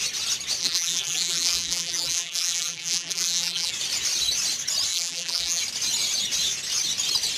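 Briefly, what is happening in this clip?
Many small birds chirping and chattering at once.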